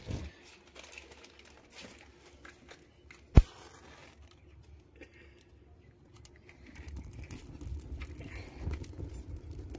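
Dry twigs catching fire in a clay wood-burning chulha: crinkling and crackling as the kindling is handled and lit, then a low rumble of flames building over the last few seconds. A single sharp click about three and a half seconds in is the loudest sound.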